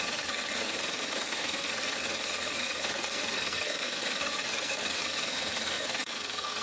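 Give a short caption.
CNC milling machine's end mill cutting a clear plastic block in a finishing pass that cleans up the rough cut: a steady machining noise with several held tones from the spinning spindle.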